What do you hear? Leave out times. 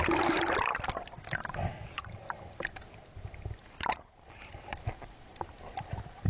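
Water sloshing and gurgling around a camera held underwater and at the surface, with scattered sharp clicks and knocks.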